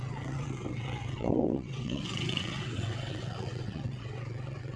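Street ambience dominated by a steady low hum from an idling vehicle engine, with a brief louder rumble about one and a half seconds in.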